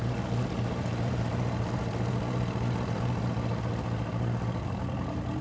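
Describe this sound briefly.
A work boat's engine running steadily at low throttle.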